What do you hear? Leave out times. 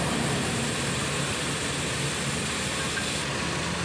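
Heavy tow truck's diesel engine idling steadily.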